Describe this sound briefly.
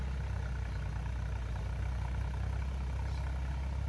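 A small farm tractor's engine runs steadily under load as the tractor, on cage wheels, drags a leveling board through flooded paddy mud.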